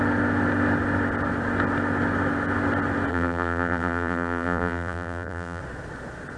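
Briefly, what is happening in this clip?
ATV engine running under way.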